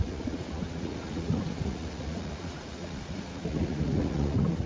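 Steady rain with low thunder rumbling underneath.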